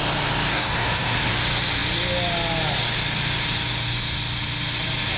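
Vertical milling machine running, its spindle-driven cutter boring out a round pocket in a metal part, with a steady machine hum under a constant hiss of compressed air blowing on the cut.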